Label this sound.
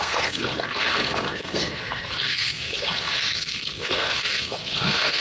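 water splashing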